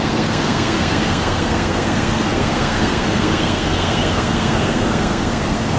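Steady rain falling, an even unbroken hiss, with a faint low hum underneath.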